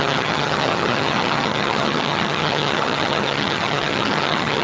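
Steady rushing background noise.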